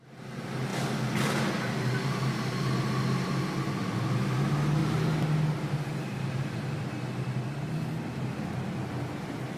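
Mercedes C63 AMG's V8 engine running at low revs, heard from inside the cabin as a steady deep hum. Two short sharp knocks come just over a second in.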